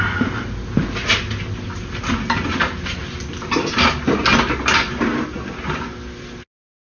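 Scattered metallic clinks and knocks, a dozen or so irregular strikes, from the chain and steel parts as an automatic transmission chained to a floor jack is handled and worked on behind the engine. The sound cuts off suddenly about six and a half seconds in.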